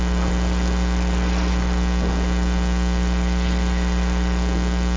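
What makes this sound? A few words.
mains hum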